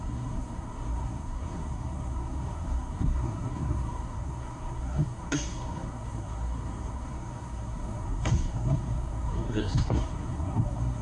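Steady low hum of room noise in a large hall, broken by a few sharp clicks and, about nine and a half seconds in, brief faint voice sounds.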